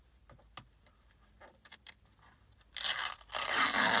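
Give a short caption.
Protective plastic film being peeled off a new car's instrument cluster. A few faint clicks.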